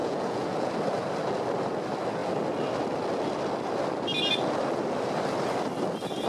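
Steady wash of sea surf and wind on the microphone, with a short high-pitched toot about four seconds in and another near the end.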